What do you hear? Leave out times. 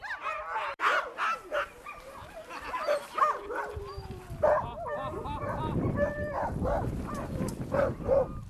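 A pack of harnessed huskies and malamutes barking, yipping and whining over one another without let-up: the eager clamour of sled dogs waiting to run.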